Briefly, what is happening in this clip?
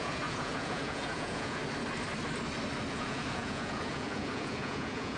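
A train double-headed by two BB18¼ class steam locomotives, growing from faint to loud as it approaches and passes.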